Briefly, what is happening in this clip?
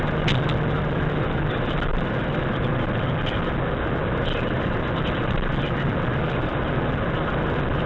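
Steady drone of a car cruising at motorway speed, heard inside the cabin. A constant low engine hum runs over tyre and wind noise, loud and unchanging.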